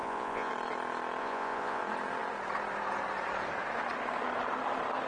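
A motor engine running steadily, a hum with a constant higher tone.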